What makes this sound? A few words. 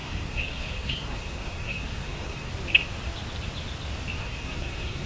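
bird calls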